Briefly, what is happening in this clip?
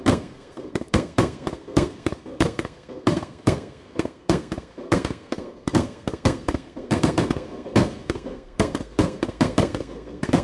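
Red Wire Ghost Machine 108-shot compound firework cake firing.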